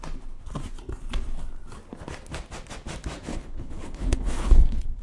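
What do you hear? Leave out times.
Clear plastic wrap and packing tape being torn off and crinkled as a cardboard box is opened, with irregular rustling, ripping and cardboard scrapes throughout.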